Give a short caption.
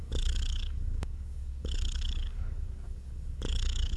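Domestic cat purring: a steady low rumble.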